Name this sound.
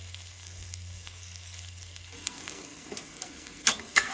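frying pan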